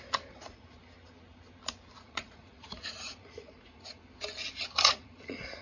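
Handling noise of LEGO pieces: a few sharp plastic clicks and short scratchy rubbing sounds as fingers work right over the microphone.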